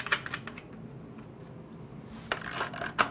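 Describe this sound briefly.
Hand tools and small metal parts being handled and set down on a wooden workbench.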